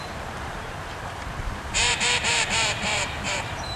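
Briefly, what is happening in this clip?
Duck call blown in quacks, a quick run of about eight.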